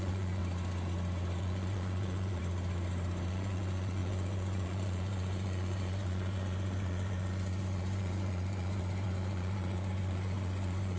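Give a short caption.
Steady low drone of engine and road noise inside a vehicle's cabin at highway cruising speed.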